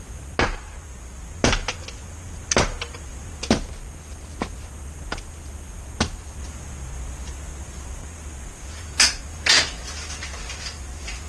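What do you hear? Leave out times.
Firewood being chopped with an axe.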